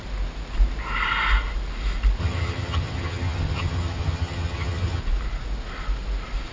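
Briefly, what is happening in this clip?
Wind rumbling on the microphone.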